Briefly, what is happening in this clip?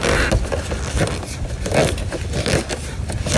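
Hand screwdriver backing out screws from the metal bracket of a Honda Civic's cassette player console.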